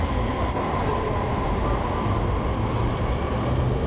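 Steady low rumble and hum of a railway station platform beside a standing electric sleeper train, with a faint high hiss joining just under a second in.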